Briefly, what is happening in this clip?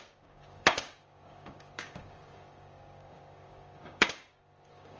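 Pneumatic staple gun firing staples through burlap into a wooden chair seat frame.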